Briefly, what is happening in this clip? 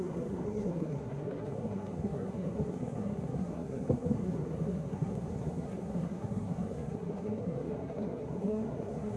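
Caterpillar 320C hydraulic excavator's diesel engine and hydraulic pump running, heard from inside the cab, with a steady whine while the arm and bucket are worked.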